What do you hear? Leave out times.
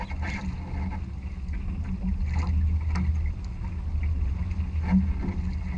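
Water rushing along the hulls of a Challenger racing trimaran under sail.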